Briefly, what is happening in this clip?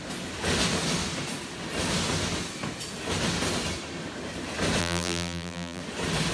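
A CSX freight train's diesel locomotive air horn sounding a series of chord blasts, under the low rumble of the diesel engines.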